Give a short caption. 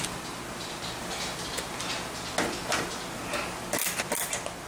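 Screwdriver driving the power supply's mounting screws into the steel back panel of a PC case: scattered sharp metal clicks and taps.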